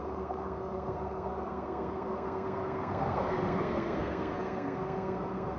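Riding noise from an OKAI EB50 fat-tyre e-bike on the road: steady tyre and wind noise under a steady hum. A car passes close by about three and a half seconds in, swelling and then fading.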